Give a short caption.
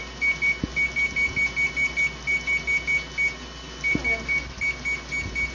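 Ricoh MP C copier's control panel beeping as its touchscreen keys are pressed repeatedly.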